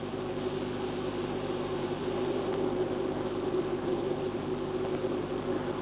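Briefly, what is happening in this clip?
Steady electrical hum over a low, even rushing noise: the constant background picked up by an outdoor nest-cam microphone.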